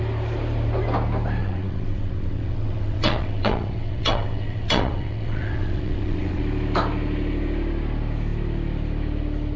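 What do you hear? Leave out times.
A large engine running steadily with a deep, even drone.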